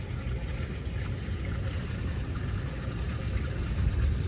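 Low, unsteady rumble of wind buffeting the microphone.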